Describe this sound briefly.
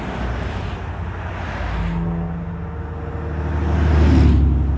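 Traffic passing on a two-lane road, one vehicle after another, each swelling and fading away.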